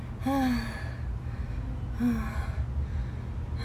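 A woman's short voiced sighs, three of them, each falling in pitch, as she catches her breath from a resistance-band workout. A steady low hum runs underneath.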